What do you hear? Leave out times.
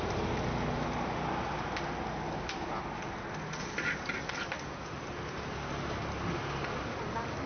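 Bánh xèo frying in hot oil in large steel woks over open fire: a steady, loud sizzle with shrimp and pork in the oil.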